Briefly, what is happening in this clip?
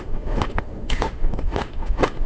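Teeth biting and crunching through a block of ice coated in passion fruit pulp and seeds, chewing it with rapid, continuous crackling crunches.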